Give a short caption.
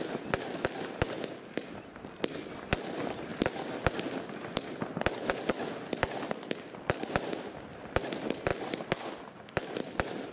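Fireworks going off without pause.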